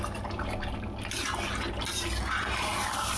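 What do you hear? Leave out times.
Metal spatula stirring chicken pieces in watery curry gravy in a steel pot: wet sloshing with small scrapes and knocks against the pot, a couple of sharper knocks along the way.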